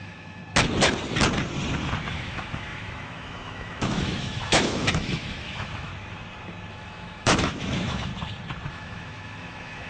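An M109A6 Paladin 155 mm self-propelled howitzer firing three rounds, about four and then three seconds apart. Each blast is followed by echoing cracks and a long rumble. Underneath runs the vehicle's engine, a steady hum.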